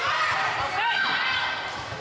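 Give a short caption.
Athletic shoes squeaking on a gym floor in short rising and falling chirps during a volleyball rally, with players' and spectators' voices in the gym.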